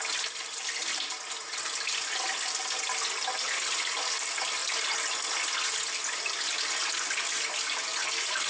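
Kitchen faucet running into a stainless steel sink, the water splashing over cooked chicken breasts as they are rubbed and rinsed by hand.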